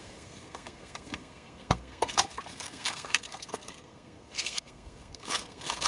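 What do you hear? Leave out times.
Hands handling and rubbing a raw, seasoned whole chicken on a woven bamboo tray: scattered light clicks, taps and rustles, in small clusters, over a low steady background.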